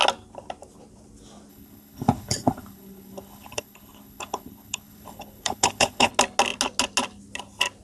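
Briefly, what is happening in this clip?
Scattered metallic clicks and clinks of steel parts and tools being handled on a Honda Tact AB07 scooter's aluminium crankcase as its kick-start mechanism is fitted.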